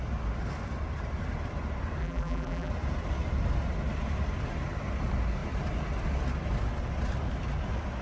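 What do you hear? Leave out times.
Steady cabin noise of a car driving at road speed: engine and tyres on the road heard from inside, with strong low-pitched hum.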